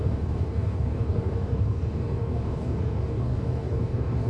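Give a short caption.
Cummins ISL9 diesel engine of a 2009 NABI 40-foot transit bus running steadily, heard from on board: a low drone with a steady whine over it.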